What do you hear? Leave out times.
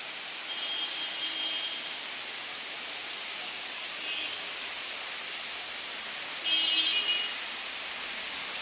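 Steady rain.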